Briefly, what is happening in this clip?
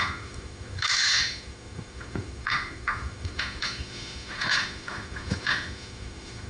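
Small plastic pieces of a Schleich rabbit hutch playset clicking and tapping as they are handled and fitted into place.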